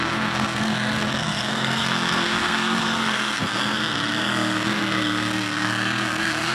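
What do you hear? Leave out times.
Lifted mud-bog truck's engine held at high revs as its oversized tyres spin through deep mud, with a steady hiss of flung mud and water.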